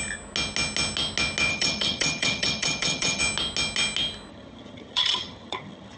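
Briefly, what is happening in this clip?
Hammer striking a hand-held punch set on the red-hot steel ring of a forged bottle opener on the anvil, raising the rounded bump that catches the cap.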